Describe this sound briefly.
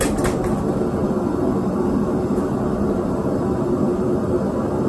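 Devil Forge FB1SB propane melting furnace burner running with a steady low rumble. A few sharp metal clinks from tongs and the furnace lid sound over it.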